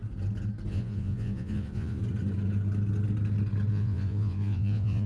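A 1966 Chevrolet Caprice's engine idling steadily, with a deep, even exhaust hum. A short rushing noise joins it near the end.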